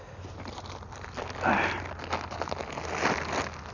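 Plastic bag of bagged garden soil crinkling and tearing as it is pulled open by hand, with two louder bursts of rustling about one and a half and three seconds in.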